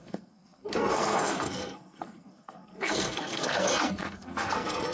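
Miniature-railroad turntable deck pushed round by hand, its rollers rumbling and rattling over the ring rail in two pushes, with a sharp knock about four seconds in. The deck still hangs up a bit, and the ring needs levelling.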